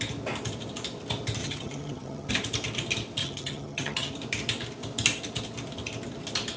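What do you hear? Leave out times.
Continuous typing on a Tecware Phantom 87 tenkeyless mechanical keyboard fitted with Outemu silent tactile switches (Blue ICE housings, 85 g SPRiT springs): a dense run of irregular key presses.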